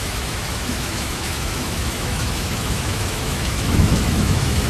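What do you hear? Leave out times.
Heavy rain pouring steadily.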